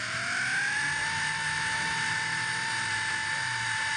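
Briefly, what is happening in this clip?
Electric motor and propeller of a model airboat's ducted fan running with a steady whine.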